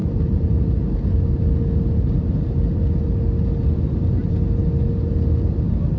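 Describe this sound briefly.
Jet airliner cabin noise during the landing approach: a steady low roar of engines and airflow.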